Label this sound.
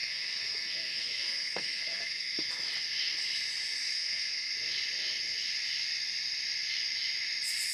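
owl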